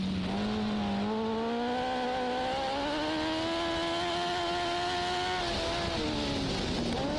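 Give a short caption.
Onboard sound of a Pro Dwarf race car's motorcycle engine running hard around a dirt oval. Its pitch climbs on the straights and drops off into each turn, three dips in all.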